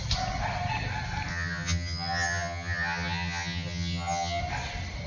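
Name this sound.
bird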